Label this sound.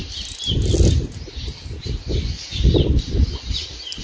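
bird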